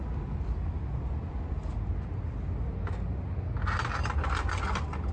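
Metal gate with chain-link mesh rattling and clanking for about a second as it is pushed open by hand, after a couple of faint clicks.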